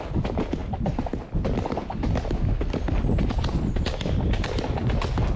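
Horse's hooves striking a leaf-covered woodland track at a brisk gait, a quick irregular run of knocks, several a second, over a steady low rumble.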